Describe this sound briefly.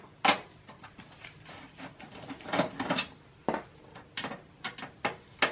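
Phillips screwdriver backing out the power supply's mounting screws from the back of a Dell Optiplex 780's metal case: irregular clicks, scrapes and knocks, with the small screws set down on the table.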